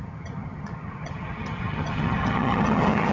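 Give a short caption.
Road traffic: several cars pass one after another, each sound swelling and fading.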